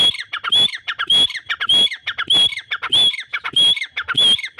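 Grey francolin (teetar) calling loudly: the same phrase repeated over and over, about one every 0.6 seconds, each a few short notes running up into a loud, clear high note.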